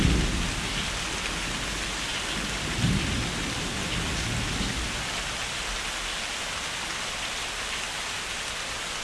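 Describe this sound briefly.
Steady rain with rolling thunder.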